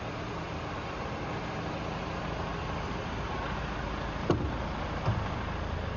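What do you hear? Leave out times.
Mercedes Actros 1843 tractor unit's straight-six diesel idling with a steady low hum.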